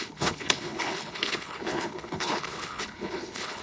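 Rustling and small irregular clicks and knocks of items being handled and packed back into a subscription box.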